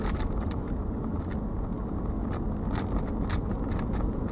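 Steady engine and tyre rumble of a moving car heard from inside the cabin, with a few light ticks and rattles.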